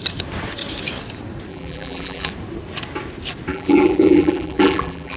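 Scattered small clicks and taps of the plastic and metal parts of a knapsack sprayer's spray lance being fitted and extended by hand.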